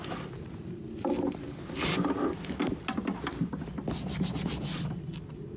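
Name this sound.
handling noise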